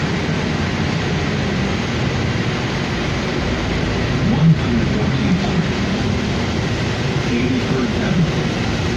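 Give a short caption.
Cabin noise of a 2007 New Flyer D40LFR diesel transit bus under way: steady engine and road rumble.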